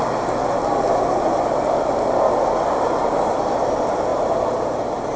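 Large audience laughing, a steady crowd noise that slowly dies down.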